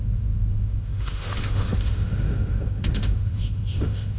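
Steady low hum aboard a small fishing boat, with a rush of noise about a second in and a quick cluster of sharp clicks about three seconds in.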